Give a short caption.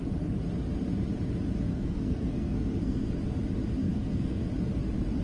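Cabin noise of a Boeing 737-700 with its CFM56-7B jet engines running: a steady, loud low rumble.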